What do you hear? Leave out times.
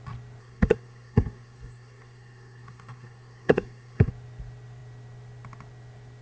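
Computer mouse clicks and keyboard keystrokes while code is edited.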